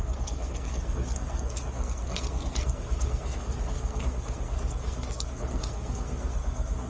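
Insects trilling steadily at a high pitch over a steady low rumble, with scattered light clicks.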